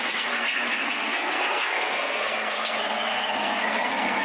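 Big rig's diesel engine running flat out under heavy load while dragging a weight-transfer sled down a dirt pulling track; loud and steady, without a break.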